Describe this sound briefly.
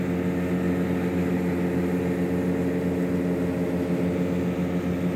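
An engine running at a steady, constant speed: a loud, even drone that holds one pitch without changing.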